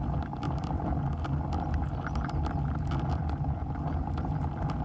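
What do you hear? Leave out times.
Steady low rumble of wind on a bike-mounted camera's microphone and road-bike tyres rolling on asphalt, with scattered small clicks and rattles.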